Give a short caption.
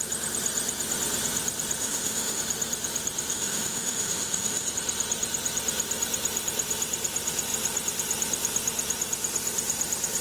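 CNC thread whirling machine cutting a large-pitch worm thread, the whirling cutter ring spinning around the turning shaft: a steady high whine with a fast regular pulse.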